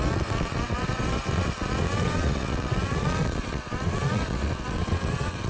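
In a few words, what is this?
model engine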